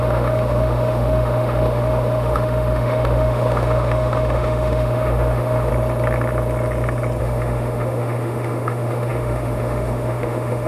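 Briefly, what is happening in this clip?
Espresso machine pump humming steadily while an espresso shot extracts, pushing water through the coffee puck.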